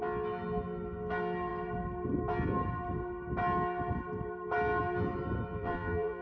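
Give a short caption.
Church bells tolling the death knell: the big bell swinging in full peal, with tolled strokes on a smaller bell.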